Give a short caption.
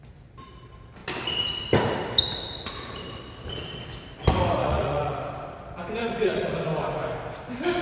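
Badminton play: trainers squeaking on the wooden hall floor and three sharp racket strikes on the shuttlecock.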